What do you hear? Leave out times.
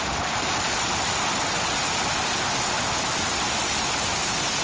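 Long strings of firecrackers bursting in one dense, unbroken crackle of rapid bangs.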